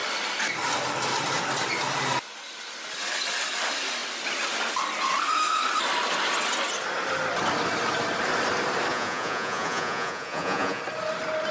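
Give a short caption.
Steady heavy-machinery noise in a metal workshop that changes abruptly several times.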